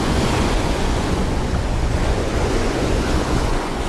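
Surf washing onto a sandy beach, with wind buffeting the microphone in a steady, even rush.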